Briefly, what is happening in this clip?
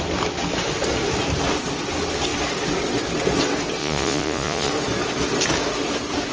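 A steady low rushing rumble throughout, with a few short sharp crackles of a woven plastic sack being folded and handled.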